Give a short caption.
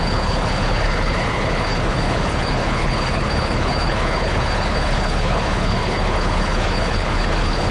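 Ship's engine room machinery running: a steady, dense din with a thin high whine over it.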